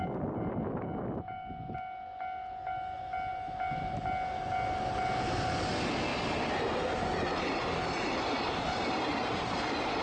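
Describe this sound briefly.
Container freight trains passing close by: wagons rumbling and clattering over the rail joints.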